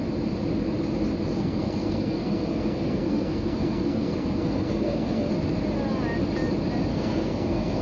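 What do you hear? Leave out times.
Steady, loud cabin drone inside an Airbus A320 in flight: engine and airflow noise, strongest in the low end.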